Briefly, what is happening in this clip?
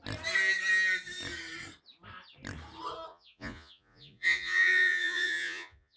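Young pigs squealing and grunting.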